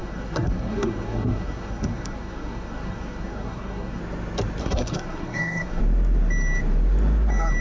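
Car driving on beach sand, heard from inside the cabin: a steady engine and tyre rumble with a few knocks. About five and a half seconds in, a much louder low rumble comes up and a short in-car warning beep starts sounding about once a second.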